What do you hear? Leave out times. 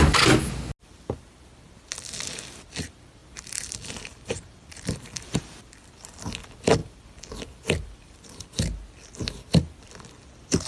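Thick slime being stretched, pressed and folded by hand: a dense run of small crackling pops and tearing sounds.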